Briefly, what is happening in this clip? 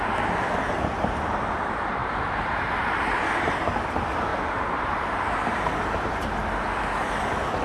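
Steady road noise of a car driving at an even pace: a low tyre-and-engine rumble with no changes in speed.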